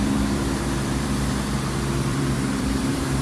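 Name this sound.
diesel train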